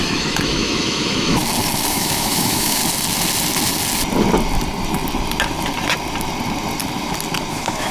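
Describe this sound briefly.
Canister backpacking stove burning under a small frying pan, a steady hiss with food frying in the pan, in several short cuts.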